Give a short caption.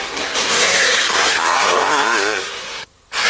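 500cc two-stroke motocross motorcycle engines revving hard, their pitch swinging up and down as the throttle is worked.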